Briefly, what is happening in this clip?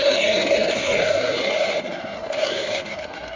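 Electric drive motor and gearbox of a remote-control toy garbage truck whining as it drives.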